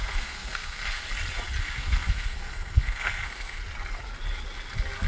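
A jet of water from a garden hose spraying over an elephant and splashing onto the wet concrete, a steady hiss. Wind buffets the microphone in low gusts underneath.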